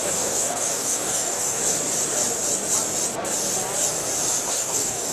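Airbrush spraying paint: a steady high hiss of compressed air through the airbrush, broken for an instant a little past halfway as the trigger is let off.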